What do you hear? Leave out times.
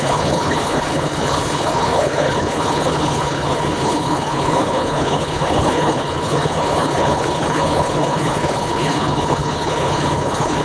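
Fire engine's diesel engine running its pump to supply hose lines: a loud, steady engine drone with a constant high tone over it.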